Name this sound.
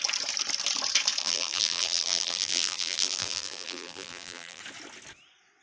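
running water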